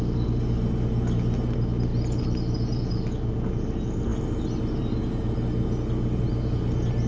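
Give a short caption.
Steady low hum of the nest-camera audio.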